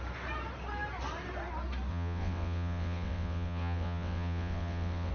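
Indistinct voices and background chatter over a steady low rumble that grows stronger about two seconds in.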